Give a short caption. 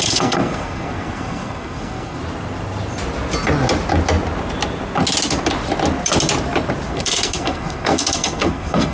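Socket ratchet wrench clicking as bolts on a washing machine's drive assembly are tightened: a couple of single clicks.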